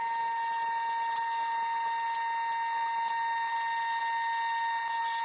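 Electric-hydraulic power unit of a Titan mid-rise scissor lift running as it raises a car: a steady, high-pitched whine with a lower hum, and a light click about once a second.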